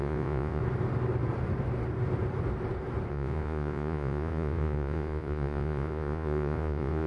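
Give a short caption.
Motor scooter's small engine running steadily during a ride in traffic, a continuous hum with road noise.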